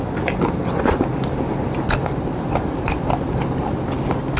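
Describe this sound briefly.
A person eating steamed gazami (blue) crab: irregular crunches and wet chewing clicks as the meat is bitten and pulled from the shell.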